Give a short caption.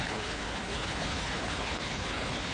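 Steady outdoor ambience of a rainy day: a low rumble and hiss, with a few sharp ticks and faint distant voices.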